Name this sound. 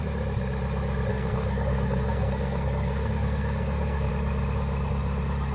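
car engine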